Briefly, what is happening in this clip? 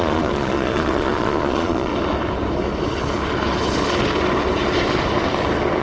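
Helicopter in flight.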